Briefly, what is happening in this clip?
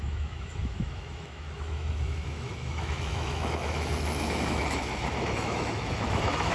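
Passenger multiple-unit train passing close by on a curved track: low rumble of the wheels on the rails.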